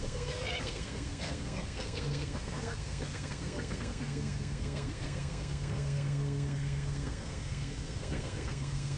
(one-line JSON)
{"title": "Berlin Wall of Sound, ducks n geese 080909", "latitude": "52.40", "longitude": "13.49", "altitude": "43", "timezone": "Europe/Berlin"}